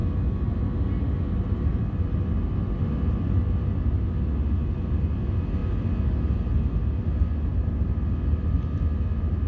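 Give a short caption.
Airbus A320 jet engines and airframe rumbling steadily with a faint whine, heard from inside the cabin as the airliner rolls along the ground.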